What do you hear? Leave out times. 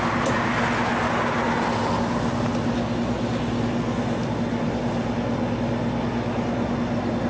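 Steady engine drone with a constant low hum and no clear changes.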